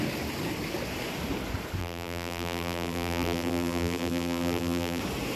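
Sea waves washing against a rocky shore, a steady rushing noise, with wind rumbling on the microphone.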